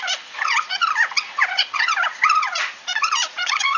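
A woman's speech played back fast and pitched far up, a rapid squeaky chipmunk-like chatter with no low end: a fast-forward editing effect over the spoken introduction.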